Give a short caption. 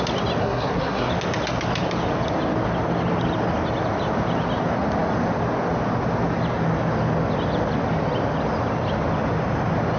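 Outdoor ambience: small birds chirping over a steady low rumble.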